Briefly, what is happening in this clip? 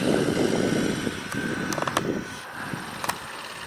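Pratt & Whitney PT6 turboprop of an Air Tractor AT-802A crop-duster running while the plane taxis.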